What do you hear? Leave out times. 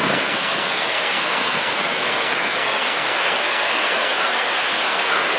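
Small surf breaking and washing up on a sandy beach: a steady rushing wash that swells and ebbs.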